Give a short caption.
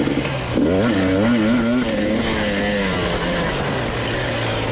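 GasGas EC 300 TPI two-stroke enduro motorcycle engine, heard close up from on board, revving up and down as the rider works the throttle on a trail.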